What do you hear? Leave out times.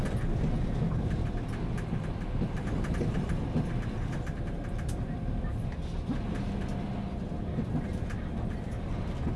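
Scania P360 dump truck driving unladen, its diesel engine running steadily with a constant low drone, with frequent small rattles and knocks from the truck.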